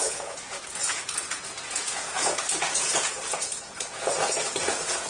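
Plastic packaging crinkling and rustling irregularly as a wrapped bundle of fishing lures is handled and opened.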